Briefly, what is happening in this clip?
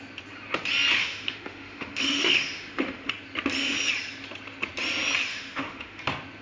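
Small corded electric screwdriver running in short bursts, about eight in a row, undoing the screws in a projector's plastic underside. Clicks and knocks of the plastic housing being handled come between the bursts and after them.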